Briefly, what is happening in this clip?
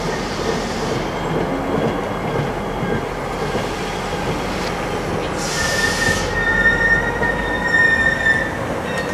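NJ Transit commuter train rolling into a station and slowing to a stop.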